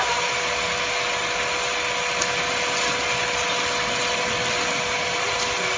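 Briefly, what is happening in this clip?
Steady hum of a small motor, holding a few constant tones over an even hiss.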